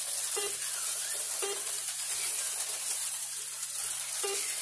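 HO-scale slot cars running on the track: a steady high hiss and hum, with short pitched blips every second or two.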